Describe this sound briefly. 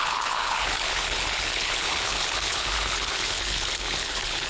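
Stingray pieces deep-frying in a wok of hot oil: a loud, steady sizzle full of fine crackles.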